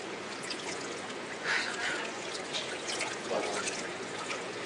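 Steady trickling hiss of running water, with a faint voice briefly about three and a half seconds in.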